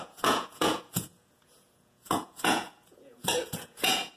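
A dead blow hammer strikes the rear main seal plate of a Honda F23A1 engine block to knock it loose: about eight sharp blows, four in quick succession, a pause, then four more.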